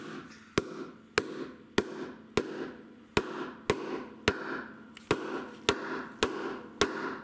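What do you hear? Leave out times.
Hammer blows driving a new ball bearing into a washing machine tub's bearing seat, struck through the old bearing used as a drift.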